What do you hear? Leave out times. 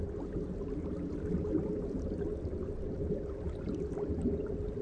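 Aquarium water bubbling steadily, low and muffled.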